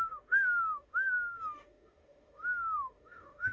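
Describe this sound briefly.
A person whistling a string of about seven short notes, most sliding down in pitch, over a faint steady hum.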